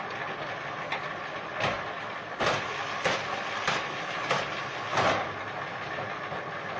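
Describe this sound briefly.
Motor-driven bamboo splitting machine running.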